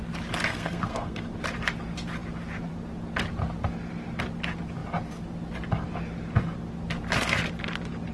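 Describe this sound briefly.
A plastic bag crinkling and rustling as cut vegetables are put into it, with irregular light knocks and clicks from the food and bag being handled. A steady low hum runs underneath.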